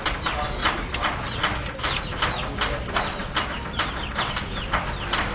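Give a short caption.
Small bells on a kitten's collar jingling in quick, irregular clicks and tinkles as the kitten bats and jumps at a feather wand toy.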